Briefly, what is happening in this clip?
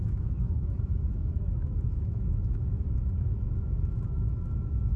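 Cabin noise of an Airbus A350-900 rolling down the runway just after landing, its wing spoilers raised: a loud, steady low rumble of wheels and engines.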